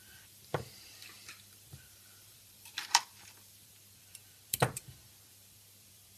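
Small hand tools and tattoo-machine parts handled and set down on a workbench: four separate clicks and knocks, a bright clink near the middle and the loudest knock about four and a half seconds in.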